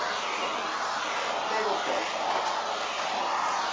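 A steady, even rushing noise, with a faint voice murmuring about halfway through.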